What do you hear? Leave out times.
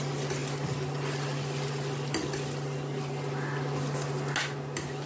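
Slotted steel spatula clinking and scraping against a steel pan as grated boiled egg is stirred into masala.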